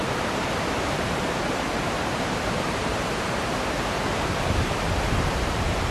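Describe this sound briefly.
A river rushing over rapids.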